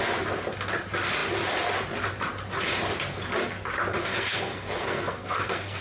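Hands tossing shredded cabbage and carrot, dressed with oil and vinegar, in a large plastic bowl: faint, irregular wet rustling. A low steady hum runs underneath.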